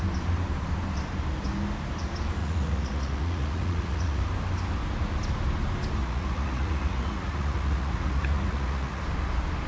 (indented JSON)
{
  "title": "Kangoeroepad, Zoetermeer",
  "date": "2010-10-13 17:13:00",
  "description": "Next to a big road",
  "latitude": "52.06",
  "longitude": "4.50",
  "timezone": "Europe/Amsterdam"
}